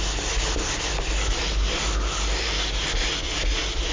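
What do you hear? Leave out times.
Whiteboard eraser rubbing marker writing off a whiteboard in repeated scrubbing strokes.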